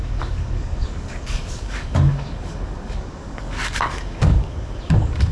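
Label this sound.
plywood panel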